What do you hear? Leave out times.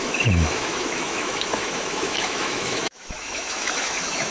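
Steady rush of a shallow river flowing over stones.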